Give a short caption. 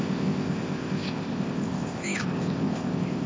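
Steady low outdoor hum.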